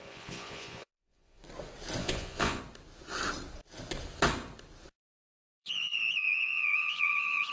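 A football struck by a player's feet on paving: two sharp thumps about two seconds apart. After a short silence, a clear whistling tone begins and slowly falls in pitch.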